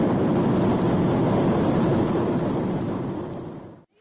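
Steady airliner cabin noise heard through the window seat, an even low rush with no distinct tones, fading away over the last second or so.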